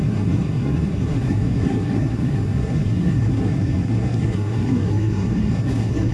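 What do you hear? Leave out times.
Steady engine and airflow noise inside the cabin of a Boeing 737-800 climbing out after takeoff: a deep, even rumble with faint constant whining tones above it.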